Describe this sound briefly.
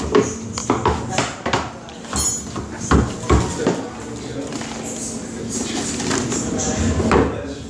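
Irregular knocks, taps and clatter of a plastic bottle of dark malt steeping in water being handled and set down on a stone countertop.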